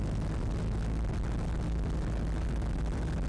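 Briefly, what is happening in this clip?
Vehicle driving along, heard from a camera mounted under the front end beside the wheel: a loud, steady mix of the engine's low drone with tyre and road noise.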